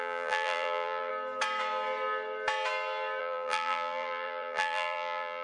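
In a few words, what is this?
church bell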